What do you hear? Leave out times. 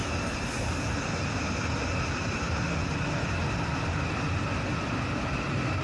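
Flytoget electric airport express train pulling out of the platform and picking up speed, with a steady rumble and a faint electric whine.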